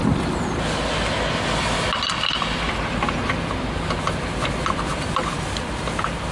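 Steel wheel bolt clinking against a steel wheel rim and hub: three sharp, ringing metallic clinks about one and a half seconds in, then a few lighter ticks spread over the next few seconds as the bolt is threaded in by hand.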